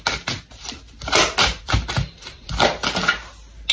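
A tarot deck being handled by hand: a run of light card snaps and flicks at irregular intervals, a few louder than the rest.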